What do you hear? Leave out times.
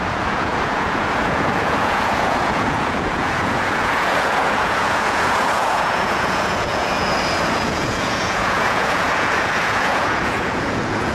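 Road traffic: cars driving past on a busy street, a steady rush of tyres and engines that swells and fades as each vehicle goes by.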